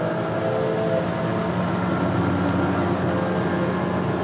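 Evinrude 250 outboard, a two-stroke V6, running steadily at speed as the boat planes. Its even hum sits under the rush of wind and water from the wake.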